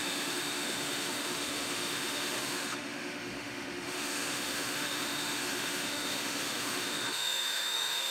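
Cordless drill running steadily, spinning a 12-gauge shotgun bore brush that scrubs rust out of a passage in a Caterpillar 1693 engine block. A steady motor whine continues throughout, with a brief dip about three seconds in.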